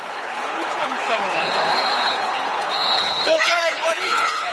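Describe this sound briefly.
Football crowd in a stadium stand: many voices shouting and calling at once, loud and continuous, swelling and easing, with a few short sharp strokes among them.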